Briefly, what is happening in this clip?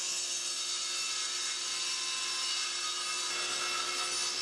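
Table saw starting up and running with a steady high whine, ripping a thick two-layer plywood panel along the fence.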